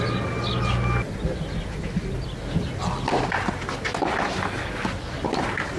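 Outdoor tennis-court ambience. A faint steady tone lasts about the first second and stops abruptly. After that come scattered short light taps and scuffs, about three to four seconds in and again near the end, like footsteps and movement on a clay court between points.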